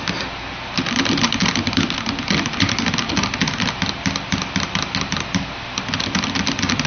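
Fast typing on a Baldr 60 glass-case mechanical keyboard with a polycarbonate plate, Alpaca V2 linear switches and PBT keycaps: a quick, uneven run of key clacks with a brief lull about half a second in. The sound is muted, similar to a plastic case.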